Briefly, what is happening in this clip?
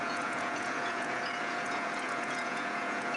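Steady machine noise with a constant whine and scattered crackle, from a garbage dump truck running with its body raised as it tips its load. It comes through the worn, poor-quality soundtrack of an old film.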